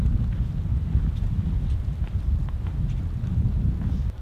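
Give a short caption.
Footsteps on a snow-dusted trail of frozen leaves and rocks, a steady run of short scuffs and crunches.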